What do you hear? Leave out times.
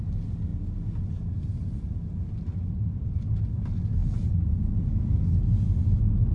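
Car driving, heard from inside the cabin: a steady low rumble of engine and road noise, with a few short knocks.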